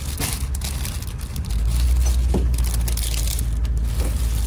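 Clear plastic wrapping on a packaged pillow and blanket crinkling under a hand, over a steady low aircraft-cabin rumble that grows louder about two seconds in.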